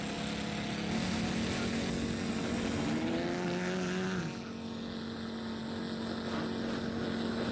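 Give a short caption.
Engines and propellers of large aerobatic RC model planes, running hard and rising and falling in pitch as the throttle is worked through the manoeuvres.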